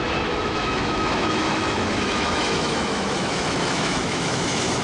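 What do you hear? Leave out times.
Four-engined Airbus A380 climbing out after takeoff at full thrust.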